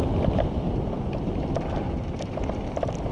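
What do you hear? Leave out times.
Downhill mountain bike descending a dirt and gravel trail at speed, heard from a helmet camera: wind rushing over the microphone and tyres rumbling on the ground, with scattered sharp clatters from stones and the bike.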